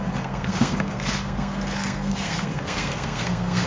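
A SleekEZ grooming tool, a serrated blade on a wooden handle, scraped over a saddle pad in short repeated strokes, about two or three a second, pulling shed horse hair off the fabric. A low steady hum runs underneath.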